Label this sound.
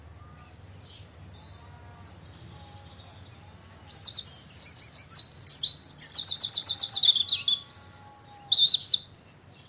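songbird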